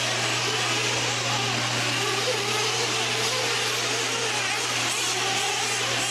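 Several 1/8-scale nitro truggy engines running at high revs on the track, their whine rising and falling as the trucks accelerate and brake, with a steady low hum underneath.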